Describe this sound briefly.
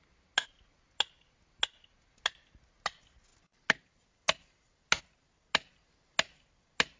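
Metal-headed hammer striking the top of a wooden stake, driving it into hard dirt ground.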